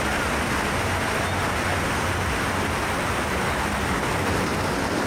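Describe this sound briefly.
Small surf waves washing in over a flat sandy beach: a steady rushing hiss that swells gently now and then.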